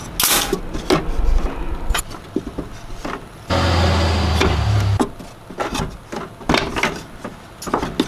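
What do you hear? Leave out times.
Wooden beehive frames knocking and clacking as they are handled and pushed together inside a wooden hive body: a series of sharp, separate wooden knocks.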